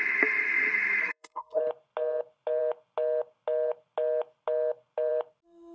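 A steady hiss cut off by a click, then a short higher beep and a telephone fast-busy (reorder) tone: eight short two-tone beeps, about two a second, before it stops.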